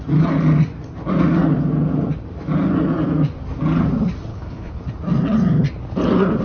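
Puppies play-growling during a tug of war over a toy: a run of short, pitched growls, about one a second.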